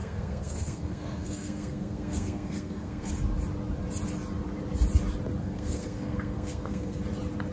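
Hands rubbing and stroking a baby monkey's fur in a massage: soft, scratchy brushing strokes at about two a second, over a faint steady hum.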